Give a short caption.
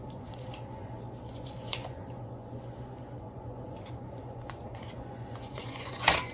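Membrane being peeled by hand off a raw rack of ribs on a metal tray.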